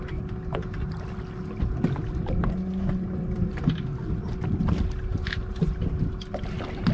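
Boat ambience at sea: a steady low rumble of wind and water with a constant hum, and scattered small clicks and knocks as a fish is reeled up and lifted aboard.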